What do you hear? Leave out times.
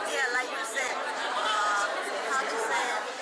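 Speech: a woman talking close up, over the chatter of a crowd in a large hall.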